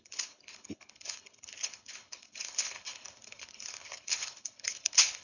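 Stickerless plastic 3x3 speedcube turned quickly through an eleven-move OLL algorithm (R U R' U R' F R F' R U2' R'): a rapid, irregular run of clicks and clacks as the layers snap round, with the sharpest clack near the end.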